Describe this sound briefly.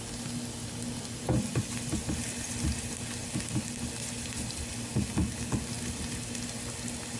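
Ginger, onions and garlic sizzling steadily in hot oil in a nonstick wok.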